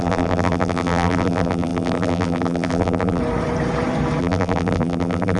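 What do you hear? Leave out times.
Boat motor running steadily at trolling speed, a constant hum with water washing in the wake behind the stern.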